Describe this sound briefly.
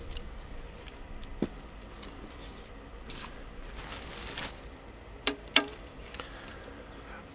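An arrow being handled and nocked on a longbow string.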